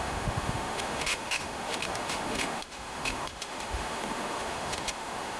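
Scandi-ground O1 carbon-steel knife blade carving a notch into a thin stick: irregular short, sharp cutting clicks as the edge bites into the wood, bunched between about one and four seconds in with one more near the end, over a steady background hiss.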